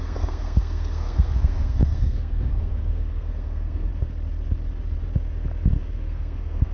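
A steady low rumble with scattered soft knocks and clicks, typical of a hand-held phone's microphone being moved about. One sharper knock comes about two seconds in.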